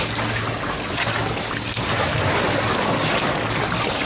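Wet rubber inner tube being pulled and dragged out of a forklift tire: rubbing and scraping, with a couple of sharp knocks, over a steady low hum.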